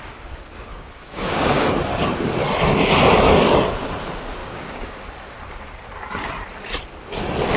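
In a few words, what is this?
sea waves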